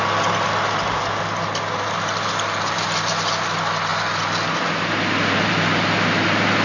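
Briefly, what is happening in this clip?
Scania V8 diesel in a Steiger Cougar tractor working under load while pulling a cultivator.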